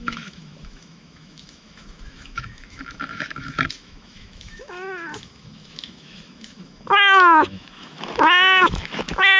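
Stray tabby cat meowing in a friendly, attention-seeking way: one faint meow about halfway through, then four loud meows about a second apart, each rising then falling in pitch.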